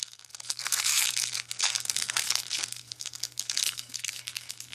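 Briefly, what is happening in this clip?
Foil booster-pack wrapper crinkling in irregular bursts as it is handled and torn open.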